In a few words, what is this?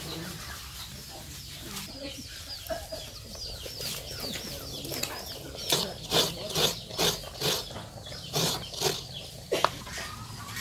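chicken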